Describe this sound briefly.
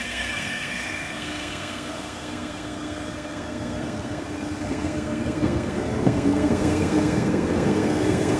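JNR 201 series electric train with armature chopper control pulling away from a station. Its motor whine rises steadily in pitch as the six-car train gathers speed, over the rumble of wheels on rail.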